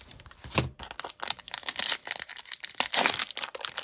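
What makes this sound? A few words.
card pack wrapper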